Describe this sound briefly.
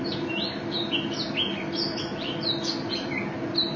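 Female white-eye (pleci) singing in a cage.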